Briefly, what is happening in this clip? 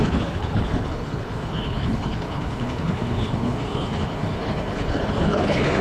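Busy street traffic below: a steady mix of motorbike and auto-rickshaw engines with a few faint horn beeps.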